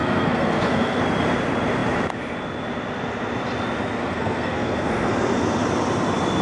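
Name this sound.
heavy vehicle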